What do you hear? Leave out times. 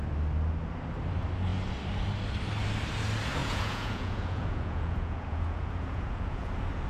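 City traffic on a wet, slushy street: about five cars pass, each a swell of tyre hiss that rises and fades, over a steady low rumble.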